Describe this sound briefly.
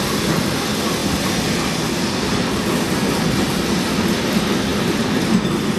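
Historic streetcar running along its track, heard from inside the wooden car: a steady rolling rumble and rattle.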